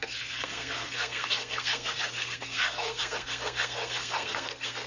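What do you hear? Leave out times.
A spoon scraping and stirring a butter-and-flour roux in a cast iron skillet, with the roux sizzling as it cooks.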